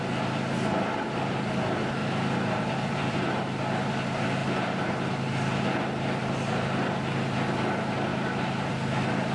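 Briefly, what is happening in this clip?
Plastic film washing and recycling line running: a steady, loud din of motors and machinery with a low hum.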